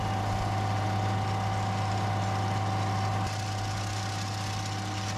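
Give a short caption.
A John Deere tractor's engine running steadily under load while it pulls and drives a PTO-driven mower through dry grass, with a steady high hum over the engine note.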